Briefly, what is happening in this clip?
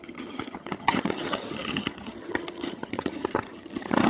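Snow crunching and crinkling under ski boots and skis, with scattered light clicks.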